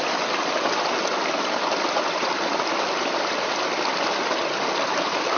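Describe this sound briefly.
A small hillside stream running and babbling over rocks.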